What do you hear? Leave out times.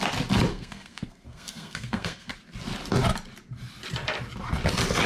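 Cardboard shipping box being opened: packing tape cut and torn and the box flaps pulled and scraped, giving an irregular string of scraping, rustling and tearing noises with occasional knocks.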